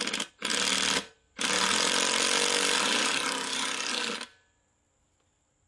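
Festool TID 18 cordless impact driver hammering structural screws through a steel beam bracket into a wooden post: two short bursts, then a longer run of about three seconds as a screw is driven home.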